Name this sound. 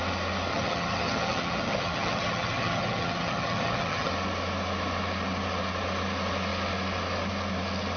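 excavator engine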